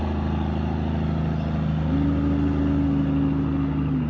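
International 9900i dump truck's diesel engine running steadily as the truck pulls away. A higher steady tone joins about two seconds in and drops away near the end.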